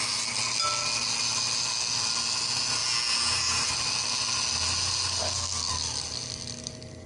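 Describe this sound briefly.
Rotary tool spinning a diamond grit sanding disc, wet-grinding the glass enamel off the edge of a cloisonné pendant: a steady grinding whine and hiss whose pitch drifts slightly as the speed changes.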